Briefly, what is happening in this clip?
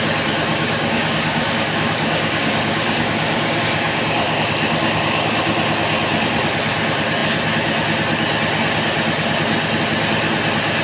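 Steady, loud drone of engine-room machinery running at constant speed, an engine-like hum with no change in pitch or level.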